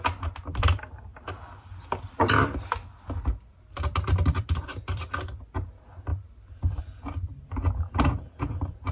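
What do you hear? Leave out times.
Rapid, irregular clicks and taps of a screwdriver and fingers working on a Schutt F7 football helmet's plastic shell and face mask as the face-mask screws are fitted into their T-nuts.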